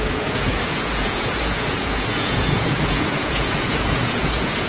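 Hail and rain falling hard: a steady, dense hiss with scattered light ticks.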